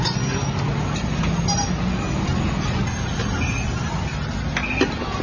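Steady low rumble of street traffic with scattered small clicks, and one sharp knock about four and a half seconds in.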